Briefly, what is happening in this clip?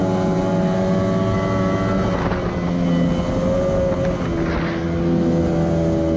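Jet-drive outboard motor on an aluminium jon boat running under way, its engine note shifting with the throttle.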